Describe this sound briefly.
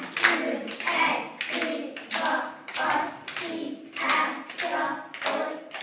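A group of young children clapping their hands together in a steady, quick rhythm while singing a rhyme in time with the claps.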